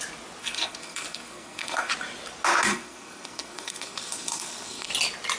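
Eggs being cracked by hand into a white baking dish: small clicks and crackles of eggshell breaking apart, with one sharp knock about two and a half seconds in.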